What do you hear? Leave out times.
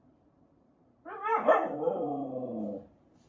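Siberian husky "talking".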